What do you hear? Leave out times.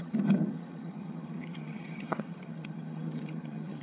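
Hands handling fishing tackle, rigging a bobber float and baiting a hook with a nightcrawler, make a few sharp clicks and knocks.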